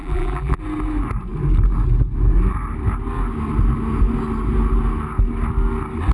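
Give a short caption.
Yamaha WaveRunner two-stroke engine running at speed, its pitch rising and falling with the throttle, with the hull slapping the water and wind buffeting the mounted camera.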